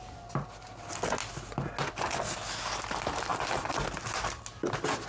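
Folding knife slitting the packing tape on a cardboard box: crackling and scraping of tape and cardboard with irregular sharp taps and clicks, busiest from about half a second in.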